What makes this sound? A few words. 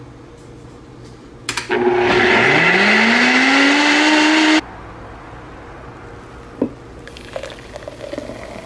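blender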